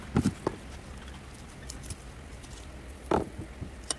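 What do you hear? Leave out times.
Irregular light clicks, taps and rustles of hands handling succulent cuttings and a cutting knife.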